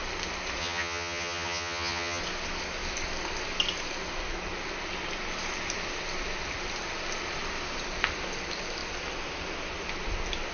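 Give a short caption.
Ragi-flour and spinach pakodas deep-frying in a kadai of hot oil: a steady sizzle with scattered small pops and crackles.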